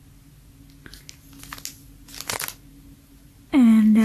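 Clear plastic packaging crinkling as it is handled, in a few short crackles, the loudest about two and a half seconds in.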